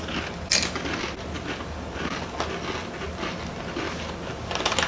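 Two people crunching Lay's potato chips: scattered crisp crackles while chewing, the loudest about a second in and a few more near the end.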